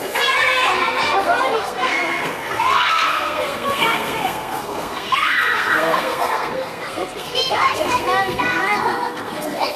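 Many young children shouting and calling out over one another as they play indoor soccer, their high voices echoing in a gymnasium hall.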